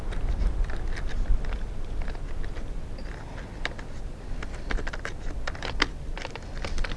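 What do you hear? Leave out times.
Irregular small clicks and taps of metal screws, washers and nuts being fitted by hand to a solar panel's roof-mount bracket, over a low wind rumble on the microphone.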